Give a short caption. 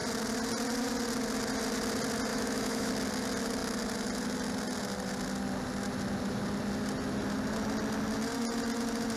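Mini racing quadcopter's electric motors and propellers whining steadily.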